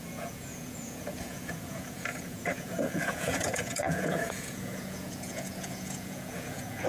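Rustling and a few light knocks as a hand moves through the fur lining of a rabbit nest and handles the phone, loudest about three and a half seconds in, over a faint steady low hum.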